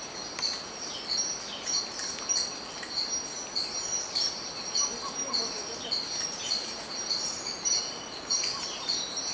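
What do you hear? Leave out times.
Rainforest ambience: a steady, high-pitched pulsing chorus with scattered bird chirps over it.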